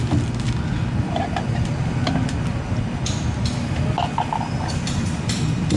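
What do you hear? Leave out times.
Scattered small clicks and knocks from hand work with tools and parts at a scooter's engine underside, over a steady low background hum.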